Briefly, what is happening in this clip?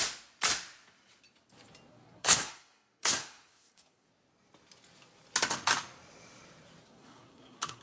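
A cordless drill whirs in a run of short bursts, driving screws into the wood framing.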